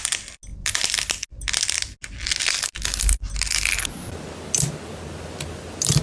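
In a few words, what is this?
slime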